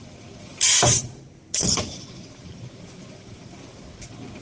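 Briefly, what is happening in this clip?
Pneumatic mooncake pressing machine cycling.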